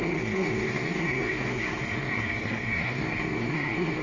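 Tractor engine running steadily under way, heard from inside its cab as a constant drone with a steady high whine.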